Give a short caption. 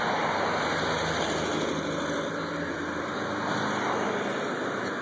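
Road traffic.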